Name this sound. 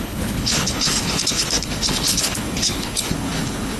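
insect scrabbling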